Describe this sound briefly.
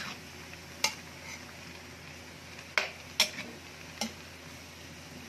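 A metal spatula stirring and turning chopped squash, chayote and ground beef in an aluminium wok.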